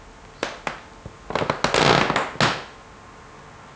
Creaking Wooden Floor
Wooden Creaking on some floor movement. Slow and faster. Best for horror scenes or ambient for a wooden ship.